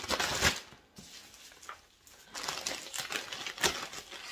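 Gallon-size plastic storage bag crinkling as it is handled and opened and a cling-wrapped dough ball is slid into it, in two stretches: briefly at the start, then again from about halfway to near the end.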